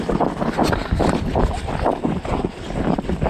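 Footsteps hurrying over snow-covered lake ice, several steps a second, with wind on the microphone.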